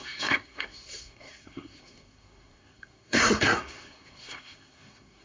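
A person coughs, two quick loud coughs about three and a half seconds in. Before that, paper pages rustle as they are handled.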